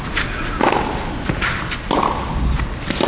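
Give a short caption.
Tennis rally.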